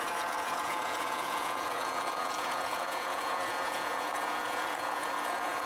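Countertop blender motor running at a steady hum on a jar of frozen watermelon chunks and ginger; the fruit is too frozen to catch the blades, so the chunks stay whole instead of blending.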